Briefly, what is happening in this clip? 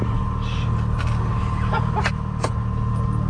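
Boat's outboard engine running steadily at trolling speed, a constant low hum, with a few light clicks and knocks on the deck.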